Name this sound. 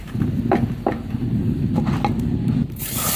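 frying bacon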